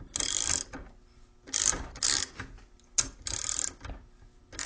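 Hand ratchet wrench clicking in short runs about every second and a half, one run on each back-swing, as it turns down the nut of a core puller that is pulling the core out of a padlock.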